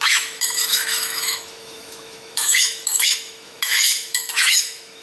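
Metal spoon scraping and clinking against a ceramic bowl in about five short bouts of strokes, scooping out rice.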